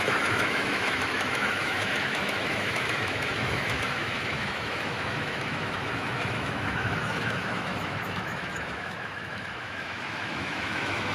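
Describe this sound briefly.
OO gauge model trains running on the layout's track.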